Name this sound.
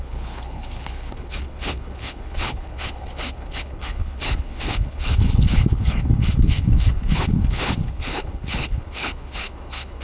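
rubbing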